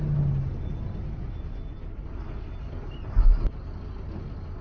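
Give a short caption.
Ashok Leyland 12-wheel diesel truck driving, its engine and road noise steady throughout.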